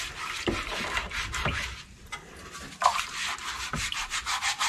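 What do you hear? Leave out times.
Rapid back-and-forth rubbing on wet steel car body sheet, in several long spells with short pauses. It is rust softened in a citric acid solution being scrubbed off the metal as a muddy sludge.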